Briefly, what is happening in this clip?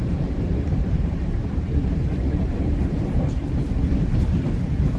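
GO Transit bilevel passenger train running on the rails, heard from inside the coach: a steady low rumble.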